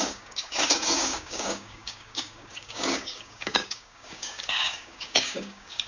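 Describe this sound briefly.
Eating sounds.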